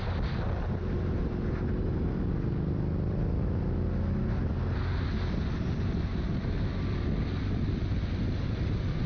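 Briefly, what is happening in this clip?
A vehicle's engine running under way, its pitch rising and falling several times with the throttle, under heavy wind rushing over the microphone.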